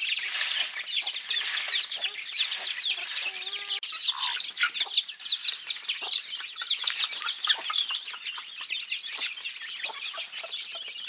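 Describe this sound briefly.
Chickens clucking, with dense high chirping over it.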